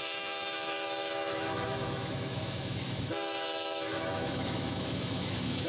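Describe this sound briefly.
CSX coal train's locomotive horn sounding a string of about eight long and short blasts over the low rumble of the approaching train.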